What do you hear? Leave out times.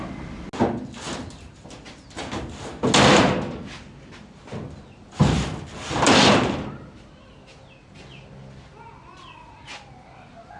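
Large metal sheets being handled on a truck's cargo box: a series of loud metallic bangs and scrapes.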